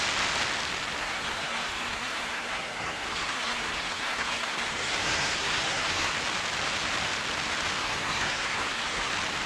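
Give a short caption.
Steady, loud rushing hiss of air streaming over the onboard camera of an FPV Raptor model plane in flight.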